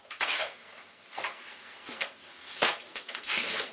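Steel trowel scraping cement plaster off a hawk and working it onto a cellar wall: several short metal-on-mortar scrapes, a sharp click about three seconds in, and a longer scrape near the end.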